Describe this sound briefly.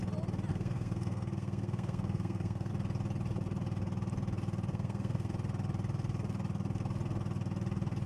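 Outrigger boat's engine running steadily under way, a constant low drone with no change in speed.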